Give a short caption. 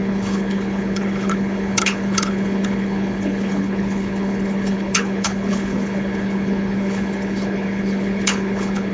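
Microwave oven running on its air-fry setting, a steady hum.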